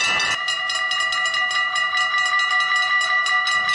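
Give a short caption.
Mechanical level-crossing bells at Dutch railway crossings ringing, a rapid, even run of hammer strikes with the bells' ringing tones held over them. The tone mix changes abruptly a few times as one crossing's bell gives way to another's.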